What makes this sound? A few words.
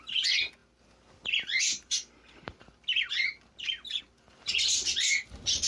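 budgie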